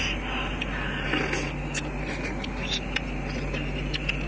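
Eating sounds, chewing and short clicks of bamboo chopsticks, over a steady background hum.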